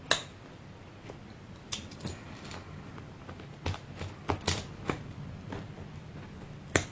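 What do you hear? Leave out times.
A handful of faint, sharp clicks over near silence: locking pliers (vise-grip) closing on and shifting against a metal zipper slider. The slider is being squeezed so that its worn, spread jaws grip the zipper teeth again and the teeth mesh.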